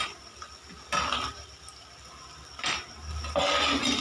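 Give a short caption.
Metal tongs clinking against a steel frying pan and a wire strainer as fried papdi are lifted out of hot oil.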